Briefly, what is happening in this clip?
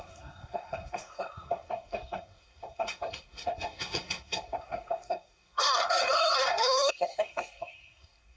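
Aseel roosters crowing.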